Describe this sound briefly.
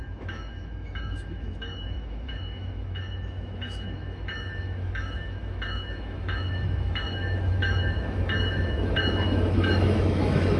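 Tri-Rail commuter train approaching and pulling into the station.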